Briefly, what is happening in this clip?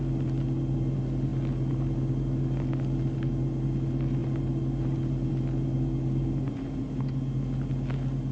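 Steady low hum of a stationary police patrol car idling, heard inside the cabin.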